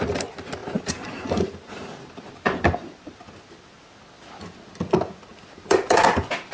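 Wooden workpiece being knocked into place and clamped on a slot mortising machine: scattered knocks and clicks, with a sharper clatter of the toggle clamp about six seconds in. Near the end, the mortiser's motor starts and runs steadily with a high whine, ready to cut the next mortise.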